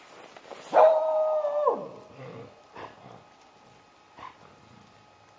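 A dog's long, steady whine lasting about a second that drops in pitch as it ends, followed by four or five short, faint yelps.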